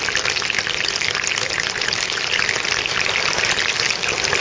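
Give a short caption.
Dense crackling and rustling of dry reeds and scrub brushing against legs and clothing as several people walk single file along a narrow path through them.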